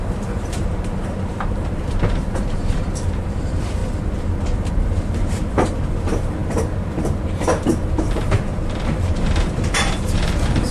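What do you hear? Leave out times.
The cabin of a moving bus: a steady low rumble of engine and road, with frequent short rattles and clicks from the bodywork and fittings.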